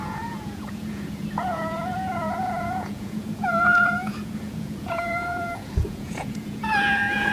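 Baby making a run of high-pitched squealing vocalizations, four separate drawn-out calls of about half a second to a second and a half each, the loudest and longest near the end.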